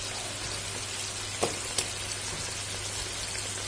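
Sweet-and-sour sauce liquid with vegetables boiling in a pot, a steady bubbling hiss over a low hum, with two small clicks near the middle.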